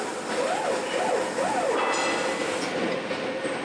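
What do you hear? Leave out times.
CNC milling machine's axis drives and spindle whining up and down in pitch with each move of a slow automatic tool change.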